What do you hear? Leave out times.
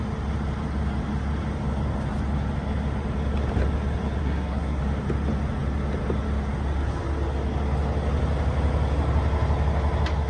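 Diesel truck engine idling steadily with a low rumble.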